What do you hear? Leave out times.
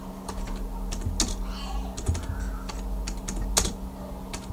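Typing on a computer keyboard: irregular key clicks as a short phrase is typed, over a steady low hum.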